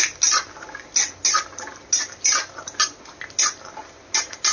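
Flat metal spatula clinking and scraping against a metal kadhai while stirring raw peanuts frying in a little hot oil, in quick irregular strokes about three a second.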